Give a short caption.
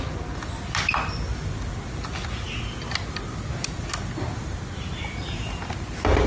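Sharp clicks from handling a pistol-grip RC transmitter.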